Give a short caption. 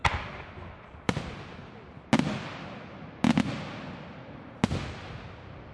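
Aerial firework shells bursting.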